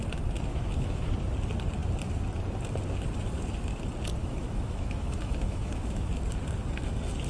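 Wood fire burning in a small folding wood stove, crackling with scattered sharp pops over a steady low rumble.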